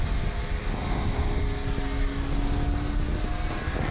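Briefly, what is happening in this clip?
Electric motors and propellers of F5J model gliders running as they climb just after launch, heard as several steady whining tones.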